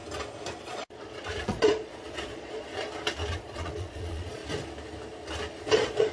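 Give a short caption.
10 mm steel balls rolling along the copper-wire tracks of a marble machine: a continuous metallic rolling rattle broken by frequent, irregular sharp clicks and clinks as the balls drop, land and knock against the wire and one another.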